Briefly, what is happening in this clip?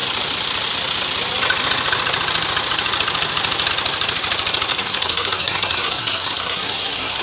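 Diesel tractor engine running steadily at idle with a knocking clatter.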